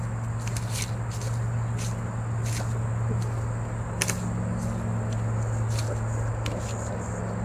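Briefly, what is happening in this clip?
Footsteps and brush crackling as someone pushes through undergrowth, as scattered sharp snaps and clicks over a steady low hum.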